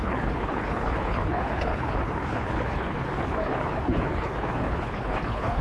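Steady low outdoor rumble of distant city traffic, with a single knock about four seconds in.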